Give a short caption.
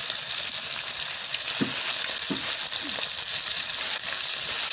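Round snacks deep-frying in hot oil in a metal kadai, a steady sizzle, with a long metal slotted spoon stirring and turning them.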